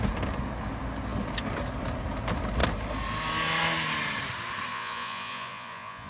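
MGF roadster on the move: steady engine and road rumble, then about three seconds in an engine note that rises and falls in pitch before fading away toward the end.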